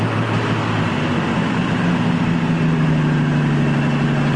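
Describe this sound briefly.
Old 1967 Ford F250 truck engine running at a rough idle.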